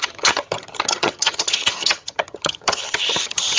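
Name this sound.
plastic bag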